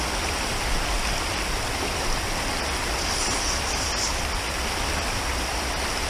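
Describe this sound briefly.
Rushing water of a river rapid, a steady hiss, with low wind rumble on the microphone.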